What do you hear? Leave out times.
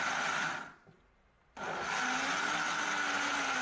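Rapido RB-300M 300 W bottle blender motor running under load while it blends black beans, banana, lettuce and apple with water.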